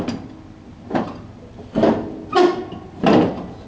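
About five separate metallic clunks with short ringing tails, a second or less apart, as a riding mower's steel cutting deck and its mounting hardware are handled and jostled.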